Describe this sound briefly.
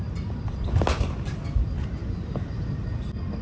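Sharp cracks of a new leather cricket ball striking a bat.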